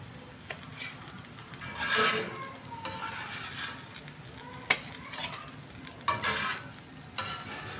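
Flat metal spatula scraping across an iron tawa as fried kababs are slid off it, a few short scrapes and one sharp click, over a faint sizzle of the shallow-frying oil.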